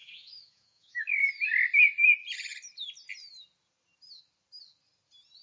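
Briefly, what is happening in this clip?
A songbird singing in repeated phrases of quick whistled and twittering notes.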